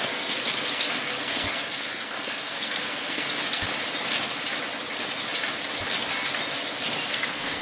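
JPM Xenon high-speed open-cam paper cup machine running, a steady, dense metallic clatter of many fast clicks.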